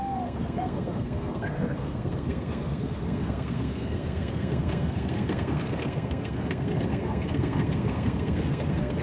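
Rushing wind buffeting a phone's microphone on a moving roller coaster, over the rumble of the train on its track, loud and steady, with a few rattles midway.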